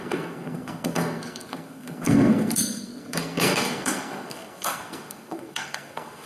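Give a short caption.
Wooden door being opened: a string of clicks, knocks and rattles from the latch and handle.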